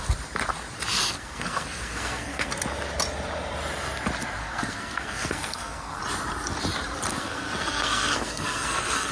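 Footsteps and handling noise of people walking, with scattered light clicks and knocks.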